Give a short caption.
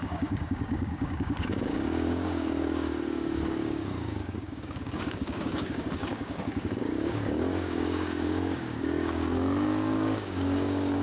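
Small quad bike's single-cylinder engine running and being revved, its pitch repeatedly rising and falling with a fast, even firing beat.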